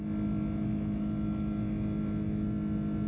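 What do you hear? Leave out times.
Steady jet airliner cabin noise during the climb after take-off: engine and airflow noise with a faint steady whine.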